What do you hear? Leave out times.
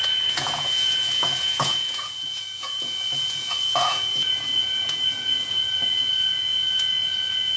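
Chopped onions and garlic sizzling in a non-stick pan, with a wooden spatula scraping and knocking as they are stirred, in two bouts. A steady high-pitched tone runs underneath throughout.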